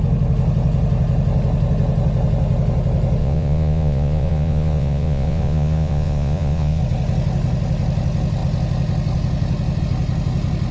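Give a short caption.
LBZ Duramax 6.6-litre V8 turbodiesel idling steadily through a 5-inch straight-pipe exhaust.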